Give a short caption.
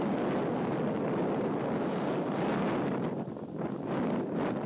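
Rush of wind buffeting a phone's microphone while riding downhill, mixed with the scrape of snow underfoot. It is loud and steady, easing for a moment several times as the rider slows.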